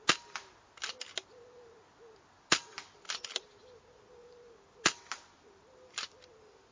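FX Dynamic Compact PCP air rifle fired three times, about two and a half seconds apart. Each sharp shot is followed by quick clicks of the side lever being cycled to load the next pellet.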